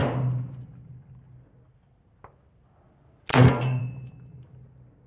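Two shots from a Crusader Weaponry Broadsword .308 AR-10-type carbine with a 16-inch barrel and a Battle Comp muzzle device, about three and a half seconds apart. Each is a sharp crack with a lot of muzzle blast, trailing off over about a second.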